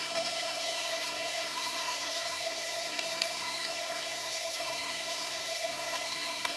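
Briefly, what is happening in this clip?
A steady, even motor-like whine with several held tones, with a few light clicks as hose and electrical connectors are pushed back onto the engine.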